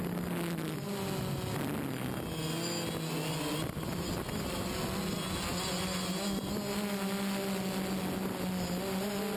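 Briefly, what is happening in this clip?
Phantom quadcopter's electric motors and propellers whining, heard from a camera mounted on the drone itself. The hum steps up and down in pitch several times as the throttle changes while it flies.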